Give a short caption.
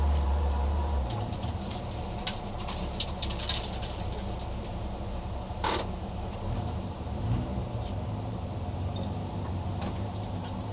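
Citroën AX GTI rally car's engine heard from inside the cabin, running at low revs.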